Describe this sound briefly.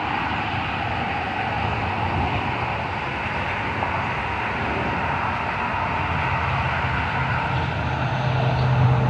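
Aircraft engine noise.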